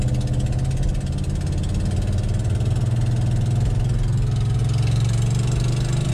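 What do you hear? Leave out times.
1969 Dodge Dart's engine running under load, heard from inside the cabin. Its pitch climbs slowly and steadily as the car gains speed.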